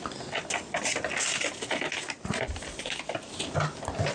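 Irregular light clicks and taps of hands handling and touching an opened laptop, at a quiet level.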